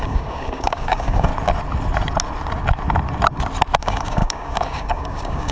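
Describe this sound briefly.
Wind and road noise on a chest-mounted action camera while riding a bicycle on a paved road.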